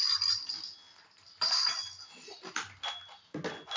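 Baby toys being handled on a play mat: hissing squeaks from a squeezed rubber chick toy, with a few light clicks of plastic toys knocking together.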